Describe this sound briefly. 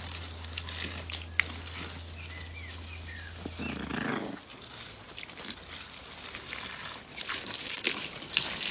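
Terrier puppy grunting and growling as it tugs and chews on a garden hose.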